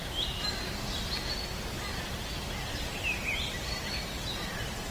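Outdoor nature ambience: a steady low rumble of background noise, with small birds giving short, high chirps now and then.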